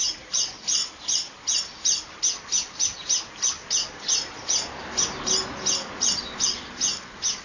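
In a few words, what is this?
chirping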